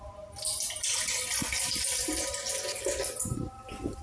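Milk being poured from a glass into a stainless steel mixer-grinder jar onto chopped banana: a splashing trickle that starts about half a second in and fades out near the end.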